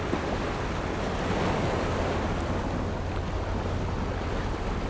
Wetlands, Tide
Zoom H6 +Rode NT4
連江縣, 福建省, Mainland - Taiwan Border, 14 October 2014